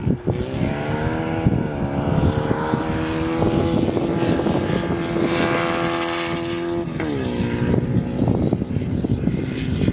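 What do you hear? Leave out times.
Open-wheel race car engine on a lap.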